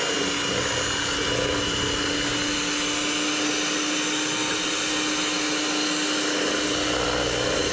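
Electric hand mixer running steadily at a constant speed, its beaters whirring through a runny egg batter in a plastic bowl.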